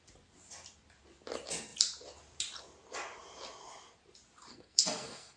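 Soft chewing and mouth sounds of kiwi berries being eaten, with small clicks and scattered handling noises. A sharper click comes near the end.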